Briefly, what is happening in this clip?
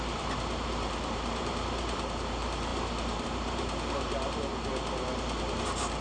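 Air-conditioning condenser fan running with a steady drone and a constant low hum, while the unit's compressor is not running.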